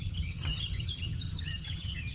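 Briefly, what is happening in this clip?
Small birds chirping and singing in many short calls, over a steady low rumble.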